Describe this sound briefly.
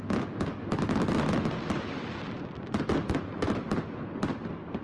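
Aerial fireworks shells bursting in quick succession.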